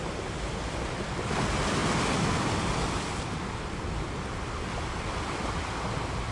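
Sea waves washing as a steady rush of surf, with one wave swelling louder about one and a half seconds in and then easing back.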